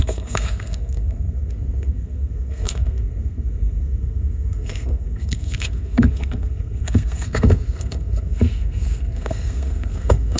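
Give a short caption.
Handling sounds of a Canon Demi EE17 metal-bodied film camera being turned over in the hand: scattered sharp clicks, taps and light scrapes.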